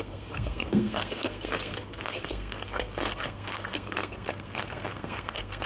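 A person chewing a mouthful of sushi roll: an irregular run of small wet mouth clicks, several a second.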